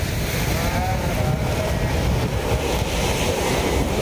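Wind rumbling on the microphone over the wash of sea surf.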